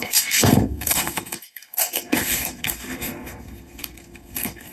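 Masking tape pulled off its roll with a short ripping noise and torn off, then light clicks and rubbing as it is pressed down onto fabric wrapped over foam board.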